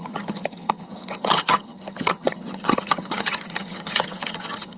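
Cardboard toy box being opened by hand: a flap pulled open, then a paper instruction leaflet slid out, giving a run of scrapes, clicks and crackles with two sharp snaps about a second in.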